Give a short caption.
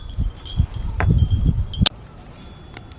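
Metal wind chimes ringing with many light strikes, over low bumps.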